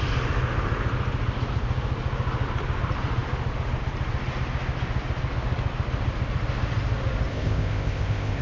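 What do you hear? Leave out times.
Motorcycle running, heard from a camera mounted on the bike. A steady low rumble runs under an even hiss of noise.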